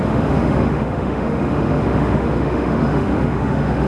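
Steady cabin noise of a jet airliner in cruise: an even, low rush of engines and airflow heard from inside the cabin.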